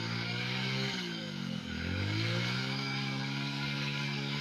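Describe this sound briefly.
Hero Splendor Plus motorcycle's single-cylinder four-stroke engine revving hard under load as the bike struggles through deep mud. The engine revs rise and fall repeatedly.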